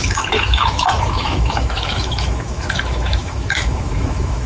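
Coffee poured from a glass coffee-maker carafe into a mug: a faint trickle and splash of liquid, with the strongest splash about a second in.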